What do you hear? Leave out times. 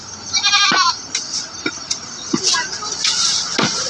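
Cleavers chopping goat meat on wooden log chopping blocks.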